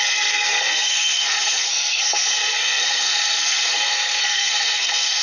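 Vacuum cleaner running steadily with a high whine and hiss as its nozzle sucks dust from a netbook's plastic palmrest frame, with a couple of faint ticks.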